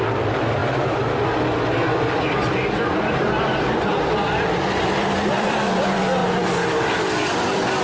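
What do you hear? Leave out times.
Dirt super late model race cars' V8 engines running at racing speed around the track, a loud, steady drone of the field.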